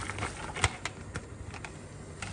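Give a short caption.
Chopped cabbage and carrots in a pot of oil, vinegar and water brine at the boil.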